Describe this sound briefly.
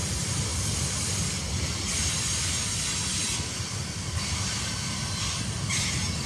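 Freight cars of a manifest train rolling past close by: a steady heavy rumble of wheels on rail with thin, high wheel-squeal tones over it and a few clicks.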